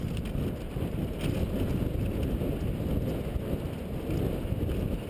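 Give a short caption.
Wind rumbling on a helmet-mounted camera and mountain bike tyres running over a dirt trail, with the bike rattling over the bumps.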